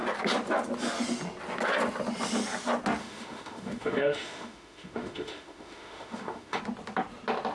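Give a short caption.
A man's voice muttering without clear words while he handles the table's plastic clamps and aluminium poles, with scattered clicks and knocks.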